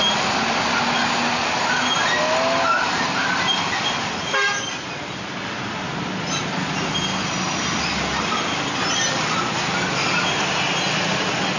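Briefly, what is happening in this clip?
Diesel engine of an Isuzu Giga box truck running at low speed as it crawls over a railway level crossing, among motorcycle and traffic noise.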